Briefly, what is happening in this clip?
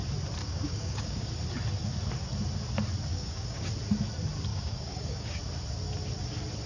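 Steady, high-pitched drone of an insect chorus.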